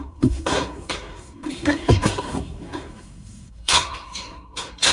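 Steel shelving unit with wooden shelf boards being taken apart: a string of sharp clanks and knocks as the boards are lifted out and the frame is handled, several followed by a short metallic ring.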